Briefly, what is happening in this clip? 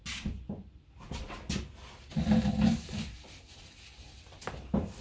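Scattered rustles and soft knocks of handling, chiefly the barber's cape being rustled and adjusted around the neck.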